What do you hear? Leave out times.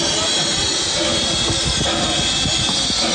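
Heritage steam train running.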